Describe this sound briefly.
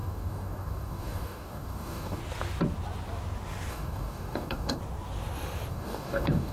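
Scattered light metallic clicks and taps as a steel annular cutter and its pilot pin are handled and pushed into the magnetic drill's arbor.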